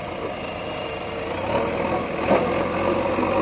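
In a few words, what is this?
backhoe loader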